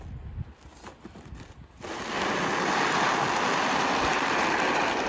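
Snow shovels scraping and pushing snow over asphalt: a few short scrapes and knocks, then from about two seconds in one long, continuous scrape as a shovel blade is driven along the pavement with a load of snow.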